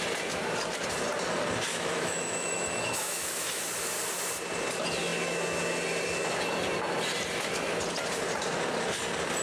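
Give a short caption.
Potting press and seeding line machinery running steadily, with a constant low hum and a thin high whine.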